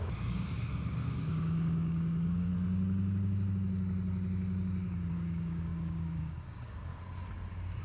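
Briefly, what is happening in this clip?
Pickup truck engines running as the trucks plow snow.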